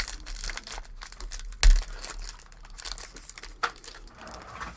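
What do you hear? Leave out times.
Foil wrapper of a Topps baseball card pack crinkling and tearing as it is ripped open by hand and the cards are pulled out.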